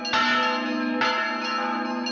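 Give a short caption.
Large bronze church bell swung full circle on a counterweighted yoke (rung 'al vuelo').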